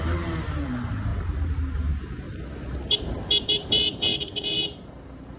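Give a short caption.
Yamaha R15 V3 motorcycle riding.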